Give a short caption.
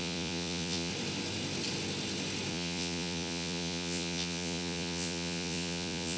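A machine running steadily, a constant hum with several fixed tones.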